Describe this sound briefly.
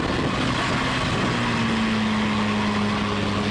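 Stinger dirt-track race car's engine, heard from inside the cockpit at racing speed over a heavy haze of engine and track noise.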